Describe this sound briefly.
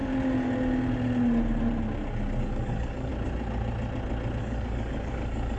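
Tractor diesel engine running steadily.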